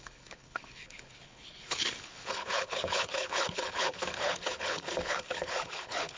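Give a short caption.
Wooden-framed bow saw cutting through a log in fast, steady back-and-forth strokes, with a ringing tone from the blade.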